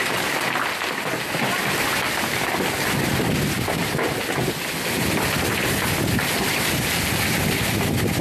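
Hail falling on a concrete patio and lawn: a dense, steady patter of many small hits.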